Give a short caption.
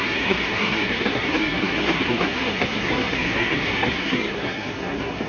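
Steady running noise of a moving passenger train, heard from inside a compartment.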